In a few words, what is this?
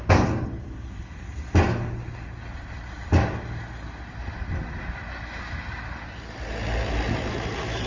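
heavy machinery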